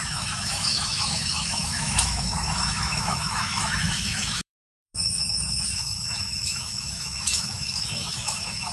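Forest ambience dominated by a steady, high-pitched insect drone, with a few faint ticks. The sound cuts out completely for about half a second around the middle.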